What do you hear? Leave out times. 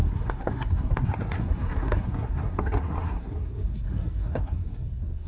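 Steady low rumble of a Toyota car's engine and tyres, heard from inside the cabin as it drives along.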